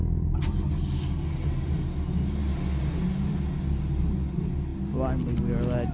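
A loud, steady low rumble that starts suddenly, with a man's voice beginning to speak near the end.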